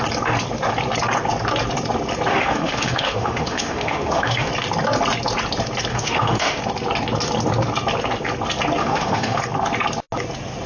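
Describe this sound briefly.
Leek, carrot and paprika frying in a pan with a little water just added, sizzling and bubbling with a dense steady crackle.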